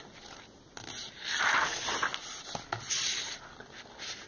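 Pages of a hardbound art booklet being turned: the clear printed overlay sheet slides and rustles, loudest about one and a half seconds in, followed by a few light taps and clicks of paper.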